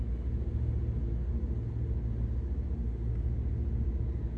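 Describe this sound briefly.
Stationary Queensland Rail New Generation Rollingstock electric train standing at the platform, its onboard equipment giving a steady low hum.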